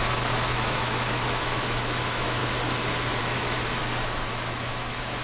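Small Vevor air compressor running steadily: a constant motor hum under an even mechanical noise.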